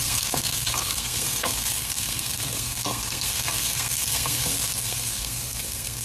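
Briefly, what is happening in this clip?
Food sizzling in a hot frying pan while being stirred, with a utensil scraping and tapping against the pan.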